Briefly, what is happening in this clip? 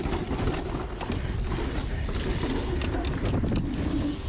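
Wind buffeting the microphone and tyres rumbling over a dirt trail as an enduro mountain bike descends at speed, with frequent knocks and rattles from the bike over bumps.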